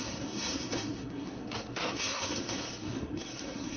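Light clicks and knocks of painting supplies being handled, a few close together about two seconds in, over a faint steady hum.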